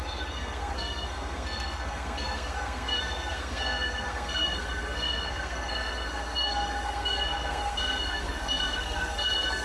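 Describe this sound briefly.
MBTA commuter train's diesel locomotives approaching through the rail yard.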